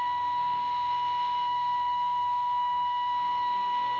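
A steady single-pitch test tone, the −12 dBFS step of a shortwave test transmission, received off air by radio with a light hiss of static behind it.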